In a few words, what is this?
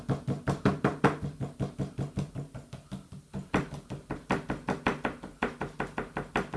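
spatula tapping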